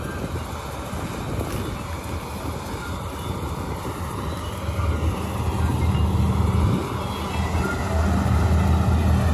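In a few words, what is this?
tractor engine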